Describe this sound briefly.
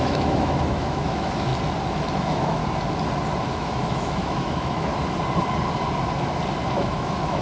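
Cabin sound of an SMRT C651 Siemens train running along the line: a continuous rumble from wheels and track.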